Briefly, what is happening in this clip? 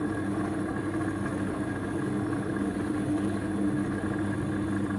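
Mini lathe running steadily while an M16 tap turning in the chuck hobs worm-gear teeth into an aluminium dural blank, which the tap drives round on its free arbor. A constant motor and gear-train hum with several steady tones, mixed with the cutting noise of the tap in the aluminium.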